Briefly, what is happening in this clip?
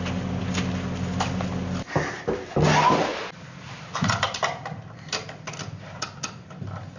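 A key working a small padlock on a box's metal hasp.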